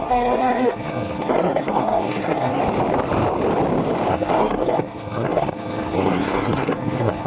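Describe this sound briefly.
Wind buffeting the camera microphone as a skier moves down a slope: a loud, steady rushing noise with small dips.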